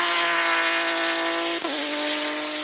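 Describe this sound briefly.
Off-road rally buggy engine running hard at full throttle as the car passes.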